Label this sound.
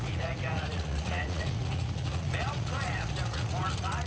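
drag race car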